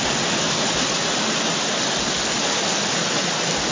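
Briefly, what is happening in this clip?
Shallow river water rushing steadily over a low rock cascade, a close, even rush of white water.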